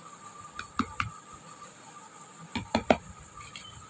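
Wire whisk gently folding cake batter in a bowl: a few sharp clicks of the wires against the bowl, two about a second in and a cluster around three seconds.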